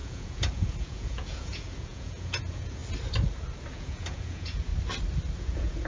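Wood fire crackling in a small cast-iron Salamander Hobbit multi-fuel stove, burning moderately slowly with its air controls partly closed. There are scattered sharp pops and ticks at irregular intervals over a low steady rumble.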